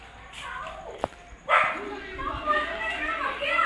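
Children's voices: a sudden loud call a little before the middle, then continuous excited chatter, with a single sharp click shortly before the call.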